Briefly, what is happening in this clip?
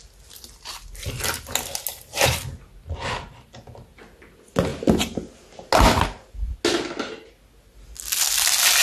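Hands squeezing, pressing and pulling beaded slime and clay in a plastic tub.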